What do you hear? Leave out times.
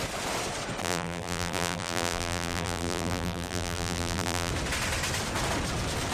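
Dense battle gunfire: rapid machine-gun bursts and rifle shots overlapping with no break, starting abruptly.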